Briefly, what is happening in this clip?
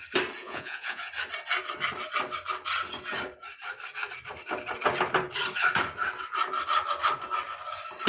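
Flat spatula scraping repeatedly against a clay tawa, working under a dosa to loosen it from the pan: a rasping scrape in long stretches, broken by short pauses.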